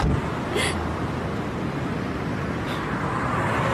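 Steady outdoor background noise of a car park, with one sharp thump just after the start and a softer knock just under a second in.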